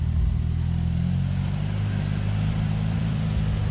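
Jeep Wrangler TJ engine running at low, steady revs while crawling over rocks, its pitch shifting slightly up about a second in.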